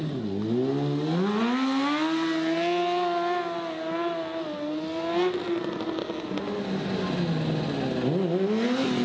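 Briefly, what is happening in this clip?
Sport bike engine revving under a stunt rider's throttle.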